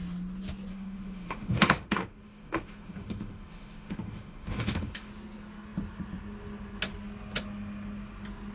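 Scattered knocks and clicks of fittings and panels being handled inside a truck camper, over a steady low hum.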